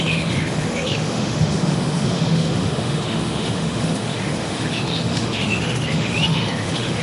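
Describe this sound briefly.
Outdoor park ambience: small birds chirping and singing throughout over a steady low hum.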